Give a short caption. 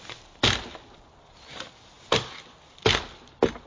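A dead tree being pulled down, its wood cracking and snapping in two bursts.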